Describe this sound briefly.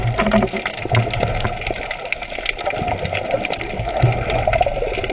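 Underwater sound heard through a GoPro housing.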